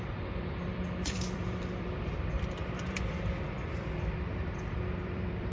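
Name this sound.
air rifle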